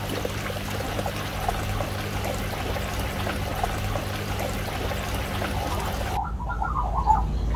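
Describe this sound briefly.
Water pouring and trickling steadily over a low, steady hum.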